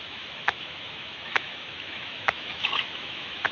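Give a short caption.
Water sloshing and splashing as a person wades and works a fish out of a fishing net in a shallow pool.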